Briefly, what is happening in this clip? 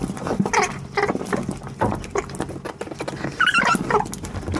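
Origami paper being handled, rustling and scraping as fingers fold and crease it against a tabletop.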